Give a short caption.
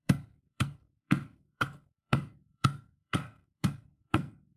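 Stone pestle pounding chunks of fruit in a granite mortar.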